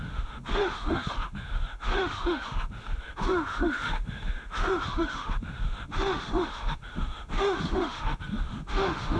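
Runner's heavy rhythmic breathing: short voiced puffs of breath coming in pairs about every second and a half, over the steady beat of running footsteps.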